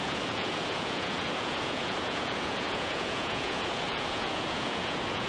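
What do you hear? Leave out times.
Steady wash of ocean surf along a beach: an even rushing noise with no separate wave crashes standing out.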